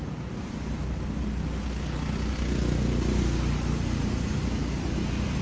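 Street traffic: a motor vehicle's engine rumbling, growing louder about two seconds in and staying up.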